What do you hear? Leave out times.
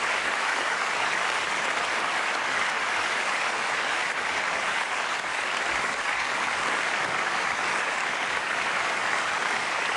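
Audience applauding: dense, steady clapping that neither builds nor dies away.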